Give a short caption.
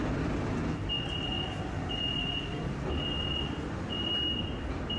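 Metro train door-closing warning beeping.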